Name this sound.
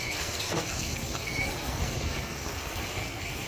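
ambience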